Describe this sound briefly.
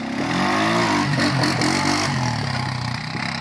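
Honda Rubicon ATV engine running as the quad drives across a grassy field.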